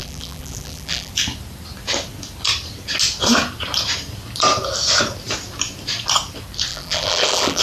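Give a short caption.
Close-miked chewing with many short, wet mouth clicks from a person eating rice and fish curry by hand, along with fingers mixing and wiping the rice on a steel plate.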